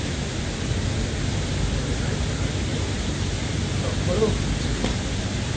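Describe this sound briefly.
A steady low hum.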